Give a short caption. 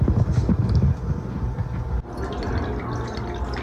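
A pot of chicken at a rolling boil, bubbling irregularly.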